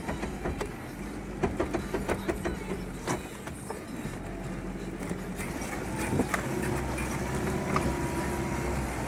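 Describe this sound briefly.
Mitsubishi Pajero's engine running at low revs, heard from inside the cabin, with the body and loose contents knocking and rattling over rutted sand.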